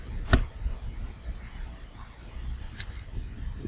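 Two small sharp clicks, one about half a second in and a fainter one about three seconds in, from a connector being worked loose on an opened tablet's logic board as its battery is unplugged. A steady low hum runs underneath.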